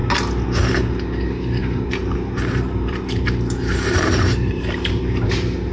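A person eating instant noodles: slurping and chewing, heard as a string of short, irregular mouth noises.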